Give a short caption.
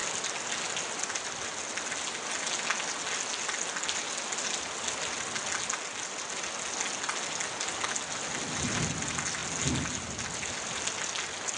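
Rain falling on a tin roof: a steady dense patter of drops.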